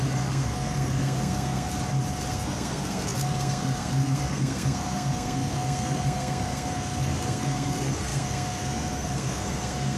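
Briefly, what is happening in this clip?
Four Winns 268 motor cruiser under way: its engine runs with a steady low drone and a steady whine above it, mixed with the rush of water and wind past the hull.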